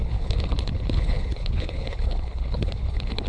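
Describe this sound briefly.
Motobecane Fantom Cross cyclocross bike rolling over a rough dirt and sandy trail: tyre noise with a constant run of small clicks and rattles as the bike jolts over bumps, under steady wind rumble on the bike-mounted microphone.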